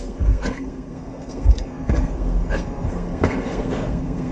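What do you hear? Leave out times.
Chopped tomato chunks dropped by hand into a plastic blender cup: scattered soft, wet taps and light knocks against the plastic, with small handling sounds on the countertop.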